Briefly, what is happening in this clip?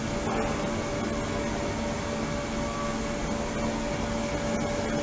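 Ultrasonic cleaning tank running, with water in a plastic container inside it agitated by the ultrasound: a steady hiss and hum.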